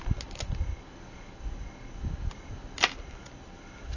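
Paper planner pages being handled and turned: soft rustling and low handling rumble with a few sharp clicks and taps, the sharpest about three seconds in.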